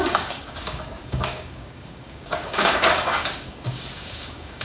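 Felt-tip markers rubbing across paper as pictures are coloured in, with a sharp click a little over a second in and a couple of soft knocks on the table near the end.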